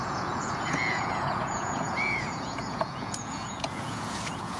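Outdoor ambience of birds calling over a steady background hiss, with two short rising-and-falling chirps in the first couple of seconds and a few faint clicks.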